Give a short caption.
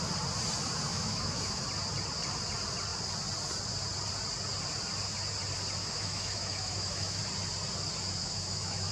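Steady, high-pitched drone of an insect chorus in the forest, unbroken throughout, with a low rumble underneath.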